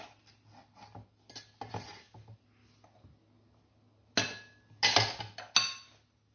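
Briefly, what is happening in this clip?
Knife slicing a green chili pepper on a wooden cutting board: irregular taps and scraping strokes.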